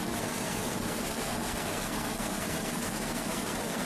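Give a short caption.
A steady, even rush of heavy rain together with the fast-flowing water of a river in flood.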